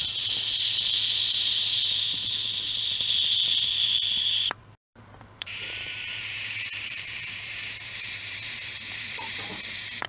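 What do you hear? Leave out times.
Ultrasonic probe immersed in a glass of water, the water giving off a loud high-pitched hiss under ultrasound.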